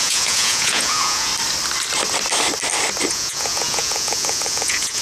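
Ambient sound picked up by a Canon EOS 5D Mark II's built-in microphone: a steady high hiss with scattered clicks and taps. From about three and a half seconds in comes a quick run of even ticks, about seven a second. This built-in mic also picks up the camera's own motor noise.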